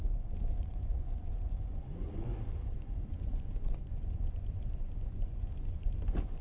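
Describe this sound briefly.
Opel Kadett E Caravan driving slowly over snow, heard from inside the cabin: a steady low rumble of engine and tyres, with occasional knocks as the car jolts along.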